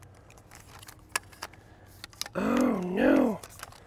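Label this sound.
man's voice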